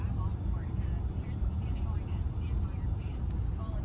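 Steady low rumble of a pickup truck's engine and tyres heard from inside the cab while driving in city traffic.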